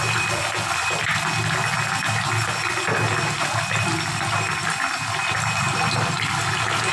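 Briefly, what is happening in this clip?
Malpua batter deep-frying in hot oil in a kadai: a steady low sizzle full of small crackles and pops.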